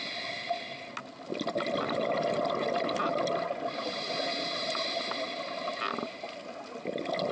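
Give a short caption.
A scuba diver's regulator breathing underwater: five long rushes of exhaled bubbles, alternating with the hissing draw of each inhalation.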